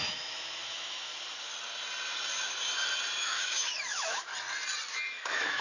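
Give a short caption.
Corded circular saw starting suddenly and cutting across a thin plywood sheet, a loud steady whine.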